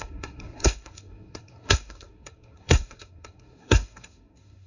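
Automatic center punch snapping against sheet metal four times, about once a second, as its spring-loaded hammer releases. Each strike makes a small indentation so the drill bit will not walk on the metal.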